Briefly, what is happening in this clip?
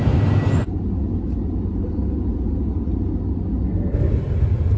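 Steady low rumble of vehicles in three stretches, each cut sharply into the next: loud jet and ground-vehicle noise on an airport apron.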